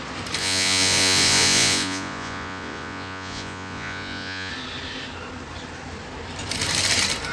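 Industrial sewing machine stitching two fabric piping strips together in two short runs: one about a second and a half long starting half a second in, and a brief one near the end. A steady low hum runs between the runs.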